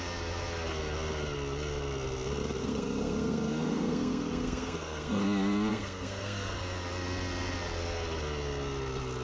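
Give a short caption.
Honda CR125R's 125 cc single-cylinder two-stroke engine revving up and dropping back over and over as the motocross bike is ridden, its pitch climbing sharply several times.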